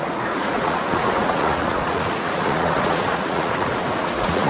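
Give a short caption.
Fast, swollen river rushing and churning through rapids: a steady, loud wash of water.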